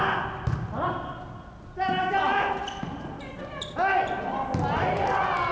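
A volleyball struck by a hand and then hitting the hardwood gym floor: two sharp smacks, just after the start and about half a second in, that echo in the large hall. Players shout and call out through the rest of the rally.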